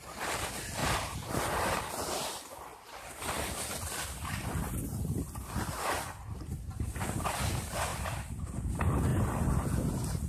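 Wind rushing over the microphone and skis hissing and scraping over packed snow during a downhill run. The hiss swells and fades in waves about once a second, over a low wind rumble that grows stronger near the end.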